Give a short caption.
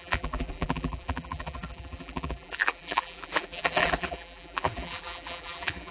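Stamping handling sounds: a string of knocks and taps from clear stamps, an ink pad and a stamping platform.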